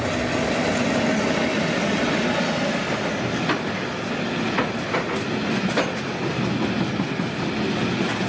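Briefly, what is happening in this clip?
Freight train passing at speed.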